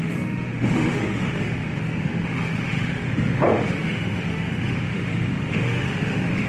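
Steady low drone of heavy machinery during container unloading at the ship's side, with a small knock about half a second in and a brief falling tone a little past halfway.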